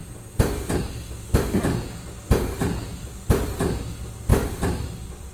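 Hydrostatic test pump working in steady strokes, a sharp knock about once a second, each with a short fading tail. The strokes are building water pressure in the test cylinder toward 5,000 psi.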